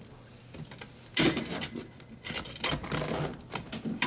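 Strain relief and power wires being worked out of the dishwasher's sheet-metal junction-box bracket: a sharp click about one and a half seconds in, then rattling and scraping of the wires, and another click near the end.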